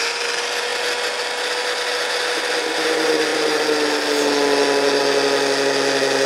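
Handheld electric angle grinder cutting through plywood, a steady gritty whir with a motor whine that slowly sinks in pitch as the disc works along the cut.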